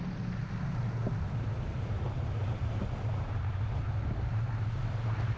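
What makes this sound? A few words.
wind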